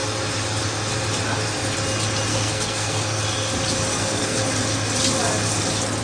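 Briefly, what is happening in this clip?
Water from a handheld hose sprayer spraying onto a wet dog and splashing on a stainless steel grooming tub as the dog is rinsed.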